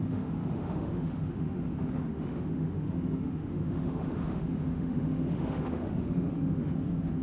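Engines of several powerboats running at high speed as they pass in a group, a steady pitched drone.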